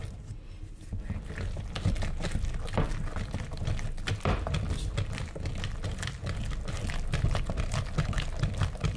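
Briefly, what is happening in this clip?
Thick batter being whisked by hand in a bowl.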